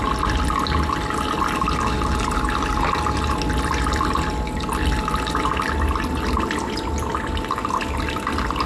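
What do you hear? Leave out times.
Water from a toy sink's battery-powered pump faucet trickling and splashing into the plastic basin while a plastic toy brush and carrot are rinsed under it, with the small pump's steady hum underneath.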